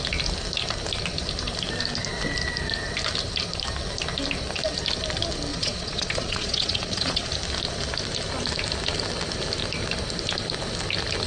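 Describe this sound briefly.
Balls of plantain puff puff batter deep-frying in a pan of hot oil: a steady sizzle with many small, quick crackles.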